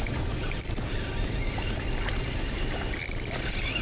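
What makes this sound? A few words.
fishing reel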